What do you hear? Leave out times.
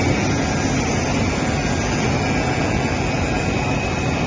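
Circular-knife CNC fabric cutting machine running as it cuts plaid cloth: a steady machine noise with a thin high tone in it.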